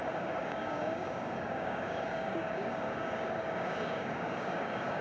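Jet aircraft engine noise on an airport apron: a steady, continuous rush with a thin steady whine over it that fades out a little past the middle.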